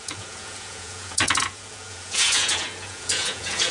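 Metal clanks and rattles of a toaster oven door being opened and its wire rack pulled out, with one sharp clack about one and a half seconds in and rattling scrapes after. A steady low hum runs underneath.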